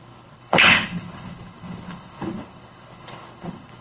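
Pool shot: a single sharp click as the cue ball, struck by the cue, hits a frozen two-ball combination, then the balls rolling on the cloth, with a duller knock about two and a half seconds in and a faint tap near the end.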